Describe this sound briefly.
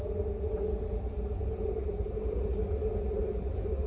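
SkyTrain Expo Line train running along the track.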